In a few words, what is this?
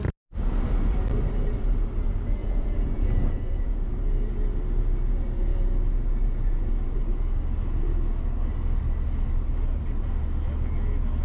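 minibus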